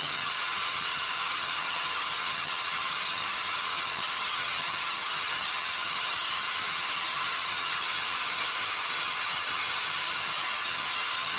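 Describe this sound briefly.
Electric angle grinder running, its disc grinding rust off an old steel blade: a steady high motor whine over a rasping grinding hiss.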